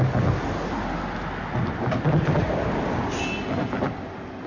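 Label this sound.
truck engine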